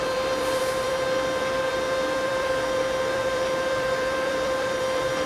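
A steady electrical hum: one even mid-pitched tone with a fainter higher tone above it, over a soft hiss.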